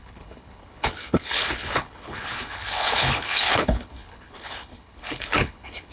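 Cardboard and paper sleeves of a vinyl LP being handled: quiet rustling and sliding, with a few light knocks and clicks, the sharpest about three and a half seconds in.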